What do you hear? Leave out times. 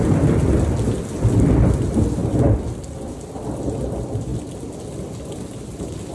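Heavy rain falling steadily.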